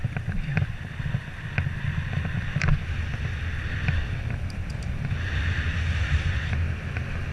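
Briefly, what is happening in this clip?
Wind buffeting the microphone of a camera on a moving bike, with a steady road rumble and a few sharp knocks.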